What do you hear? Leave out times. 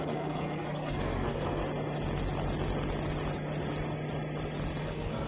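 Belt-CP electric RC helicopter in flight: its motor and rotor running steadily with a constant low hum under a heavy, even hiss.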